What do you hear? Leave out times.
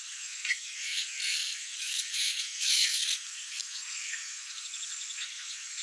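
Wild outdoor ambience.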